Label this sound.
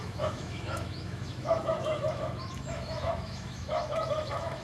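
eating crunch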